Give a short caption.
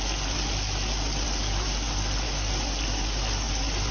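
Battered chicken pieces deep-frying in a pan of hot oil: a steady sizzle.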